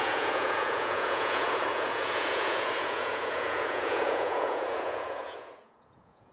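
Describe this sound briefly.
Ryanair Boeing 737's jet engines and the hiss of spray off its wheels on a wet runway during the landing roll.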